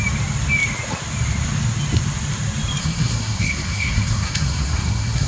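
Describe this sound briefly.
Tennessee Walking Horse gaiting on soft arena sand under a rider, its hoofbeats faint under a steady low rumble.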